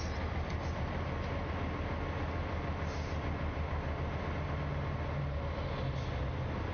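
Heavy-duty tow truck's diesel engine running steadily with a loud low drone. Two brief hisses come about three and six seconds in.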